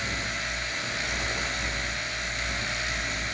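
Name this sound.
drone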